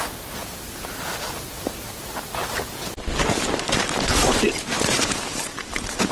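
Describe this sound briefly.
Footsteps crunching on packed snow and ice, with clothing rustling, as an angler walks up to his ice holes.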